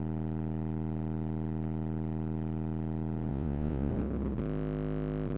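Skar Audio ZVX-15 15-inch subwoofer driven at around 2,200 watts, playing a loud, steady low bass tone with many overtones. About four seconds in, the tone drops and begins gliding between bass notes.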